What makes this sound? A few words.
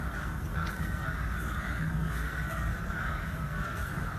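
animal chorus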